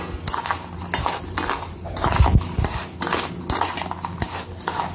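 Metal spoon stirring and scraping a sweet corn, sugar and spice mixture in a stainless steel bowl: repeated clinks and scrapes, about two a second.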